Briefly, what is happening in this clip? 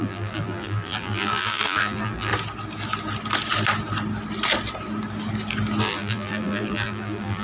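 Brown paper and cardboard parcel wrapping being torn open by hand: several bursts of tearing and crinkling, with a few sharp clicks, over a steady low hum.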